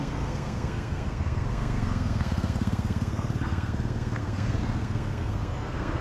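City street traffic dominated by motorbike engines, with one motorbike passing close about one and a half seconds in, its engine pulsing rapidly before it fades back into the traffic.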